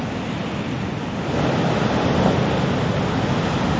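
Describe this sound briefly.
Ocean surf: a steady rushing wash of waves breaking over shore rocks.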